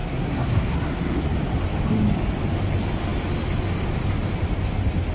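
Steady low rumble of outdoor street noise, with no distinct events standing out.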